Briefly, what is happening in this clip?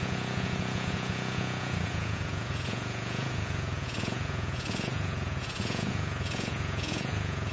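Honda CL70's small four-stroke single-cylinder engine running steadily on a knockoff aftermarket carburetor (75 fuel jet, 40 air jet) during a test of the new jetting.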